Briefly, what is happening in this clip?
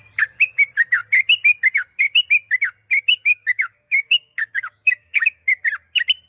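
Yellow-vented bulbul singing: first a string of short, varied chirping notes.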